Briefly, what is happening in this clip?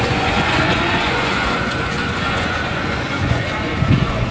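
Home-built 48 V, 750 W BLDC electric motorcycle riding off down a lane.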